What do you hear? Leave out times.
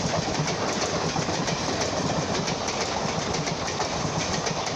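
Express passenger train passing at high speed.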